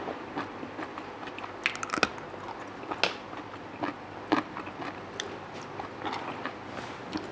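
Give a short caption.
Close-miked eating sounds: chewing and mouth smacks of someone eating spicy Thai papaya salad with rice noodles and seafood by hand.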